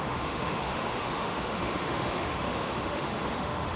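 Steady outdoor background noise, an even hum with no distinct events.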